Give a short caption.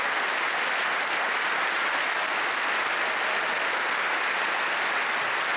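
Concert hall audience applauding steadily, a dense, unbroken clapping at an even level.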